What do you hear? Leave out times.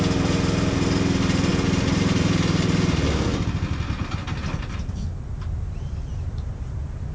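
Petrol engine of a Woodland Mills portable bandsaw sawmill running steadily at high revs.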